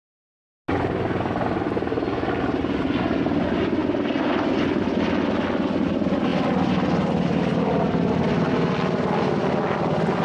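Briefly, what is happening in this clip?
Sikorsky SH-60F Seahawk helicopter flying low past overhead.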